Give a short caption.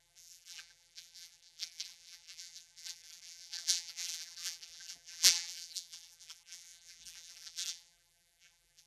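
Stiff cardstock pages and a pull-out paper flap of a handmade scrapbook album rustling and scraping as they are handled.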